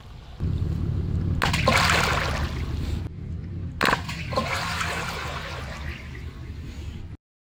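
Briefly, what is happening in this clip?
Water sloshing and splashing at a shoreline.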